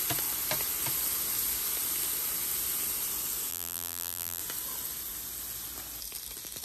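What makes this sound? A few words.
sizzling meat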